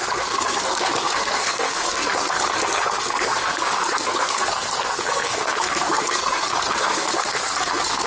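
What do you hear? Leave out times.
Aquarium external filter's return water splashing and trickling into the tank: a steady running-water sound with a fine crackle.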